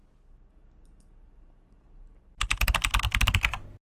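Rapid computer-keyboard typing: a fast, even clatter of keystrokes starting about two and a half seconds in, lasting just over a second and cutting off abruptly. Before it there is only faint room tone with a couple of soft clicks.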